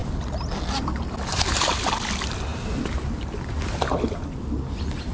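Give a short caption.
Hooked largemouth bass splashing at the surface next to a concrete lake wall as it is reeled in.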